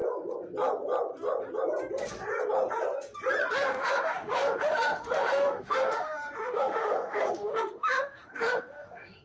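Dogs barking in shelter kennels, one bark after another with little pause, loudest in the middle and thinning out near the end.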